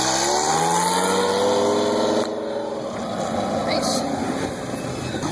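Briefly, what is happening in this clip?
Dodge Viper V10 engines accelerating past one after another, each revving up with rising pitch as it shifts through the gears.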